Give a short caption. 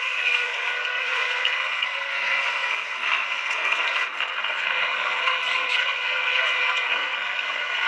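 Crawler bulldozer working: its diesel engine runs steadily under the metallic clatter and squeak of its steel tracks.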